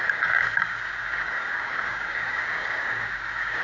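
Steady muffled noise from a hang glider in flight, heard through the camera's housing, with a few quick sharp clicks in the first second.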